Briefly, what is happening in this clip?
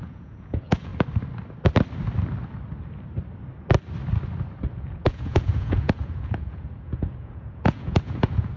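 Fireworks display: aerial shells bursting one after another in many sharp bangs over a low rolling rumble.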